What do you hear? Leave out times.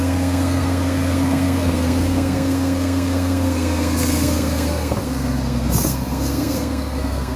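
SDLG L953F wheel loader's diesel engine running steadily as it drives over and spreads loose laterite.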